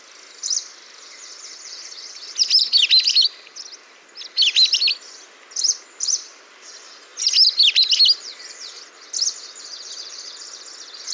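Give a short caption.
Songbirds singing and chirping.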